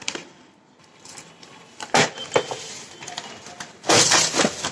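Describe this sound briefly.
Cardboard firework packaging being handled and pulled out of a cardboard carton: scraping and rustling in several short bursts.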